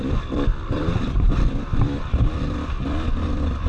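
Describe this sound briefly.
Off-road motorcycle engine revving up and dropping back again and again while riding a tight wooded trail. Its pitch rises and falls repeatedly, with many short knocks and rattles throughout.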